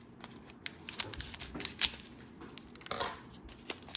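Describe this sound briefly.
Cellophane wrappers of Panini Prizm cello packs crinkling and tearing as the packs are opened, with trading cards being handled, in irregular short rustles and crackles.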